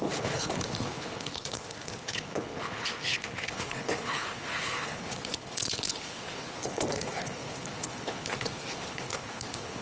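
Irregular clicks and taps of a laptop being typed on and handled at a lectern, with one short, louder rustle about five and a half seconds in.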